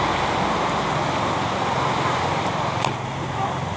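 Steady wash of small surf breaking on a sandy beach, with one sharp click about three seconds in.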